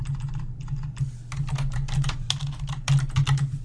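Typing on a computer keyboard: quick runs of keystrokes with short pauses between them, over a steady low hum.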